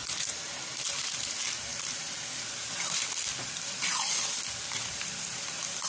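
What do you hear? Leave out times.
Old self-adhesive vinyl wallpaper being peeled off a refrigerator door by hand: a run of short ripping and crinkling sounds as the sticky film pulls away.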